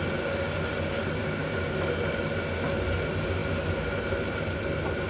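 Brinjal pieces frying in oil in a pan on a gas stove, giving a steady, even sizzling hiss.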